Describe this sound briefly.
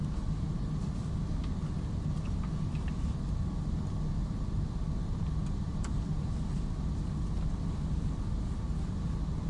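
Steady low background rumble with a faint steady hum, overlaid by a few light clicks and knocks of plastic interior trim and clips being handled.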